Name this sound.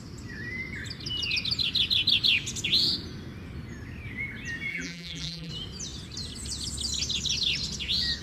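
songbird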